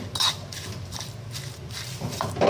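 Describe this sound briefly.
Minced prawn and spring-onion filling being mixed by hand in a ceramic bowl.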